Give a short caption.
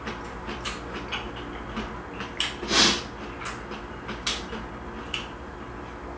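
A metal spoon clinking and scraping against a ceramic soup bowl and a plastic container of cubed radish kimchi, in scattered irregular taps, with sipping and chewing between them.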